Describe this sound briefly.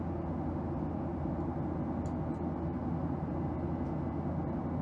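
Steady cabin noise of a Boeing 737-800 in flight: its CFM56 turbofan engines and the airflow past the fuselage make an even, low drone with no change in level.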